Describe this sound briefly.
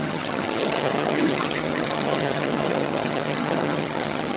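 Sea washing against the rocks at the foot of a cliff, with wind on the microphone: a steady rushing noise.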